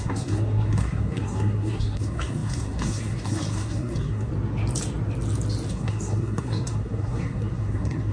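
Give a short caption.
Close-up wet eating sounds.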